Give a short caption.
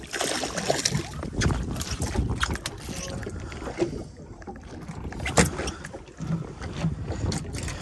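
Water lapping against a drifting fibreglass fishing boat's hull with wind on the microphone, under scattered sharp knocks and taps on the deck as a just-caught fish is handled.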